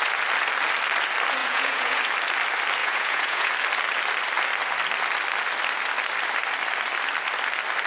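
Large audience applauding steadily, a dense patter of many hands clapping that eases slightly near the end.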